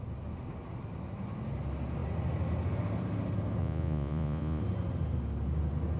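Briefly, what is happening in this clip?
Caterpillar C13 inline-six diesel of a NABI 40-SFW transit bus, heard from the rear seat, rumbling steadily at low speed.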